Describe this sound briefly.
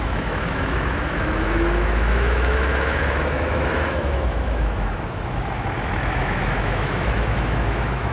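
Road traffic noise with a steady low rumble of passing motor vehicles.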